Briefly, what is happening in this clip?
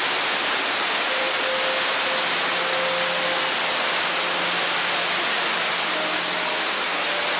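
Steady, loud rush of Ruby Falls' underground waterfall, an unbroken even roar of falling water.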